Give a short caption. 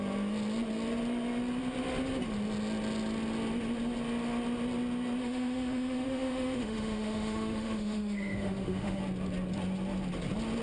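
Citroën C2 R2 rally car's 1.6-litre four-cylinder engine heard from inside the cabin, driven hard on a stage. The engine note climbs and drops repeatedly with the gear changes.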